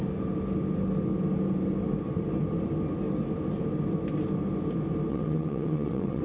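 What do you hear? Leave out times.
Airbus A320 cabin noise in the climb, heard from a seat over the wing.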